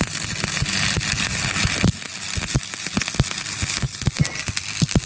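Stick-welding arc burning a rod electrode on steel plate: a steady crackling sizzle broken by frequent irregular sharp pops.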